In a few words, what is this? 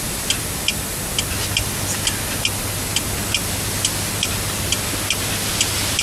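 ticking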